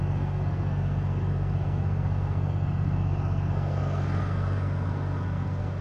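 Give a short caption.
Semi truck's diesel engine being started.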